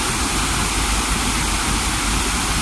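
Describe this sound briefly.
Water spilling over stepped rock ledges of a small cascade waterfall into a pond: a steady, even rushing.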